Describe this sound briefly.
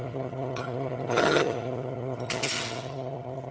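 Small bench drill press motor running steadily.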